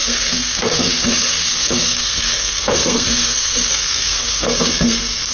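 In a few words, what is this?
frying vegetables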